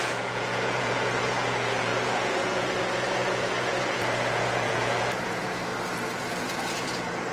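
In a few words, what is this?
frying pan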